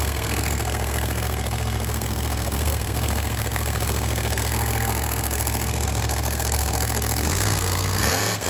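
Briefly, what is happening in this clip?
Monster truck engine running loud and steady.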